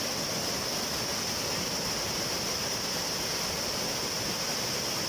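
Swollen, muddy flash-flood water rushing over rocks in a stream's rapids: a steady, unbroken roar of churning water.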